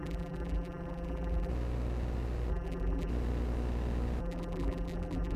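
Steady low electrical hum with a layer of hiss, unchanging throughout; no splashing, animal calls or other distinct sounds stand out.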